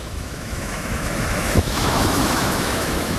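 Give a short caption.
Wind gusting across the microphone over the steady wash of sea surf.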